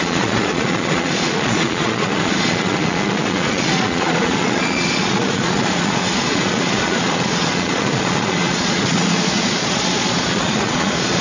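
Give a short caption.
Steady machine noise of a PET water-bottle rinsing-filling-capping line and its conveyor running, an even dense hiss with occasional light clicks.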